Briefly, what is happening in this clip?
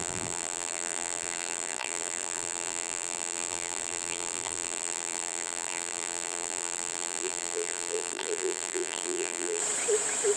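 Roadside forest ambience: a steady, high-pitched insect drone with scattered bird chirps.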